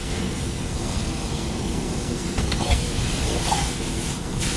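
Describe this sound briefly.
Hakka noodles being stir-fried in a wok over a high-flame gas burner: a steady loud rush and hiss from the burner and the frying, with the metal ladle clanking against the wok a few times.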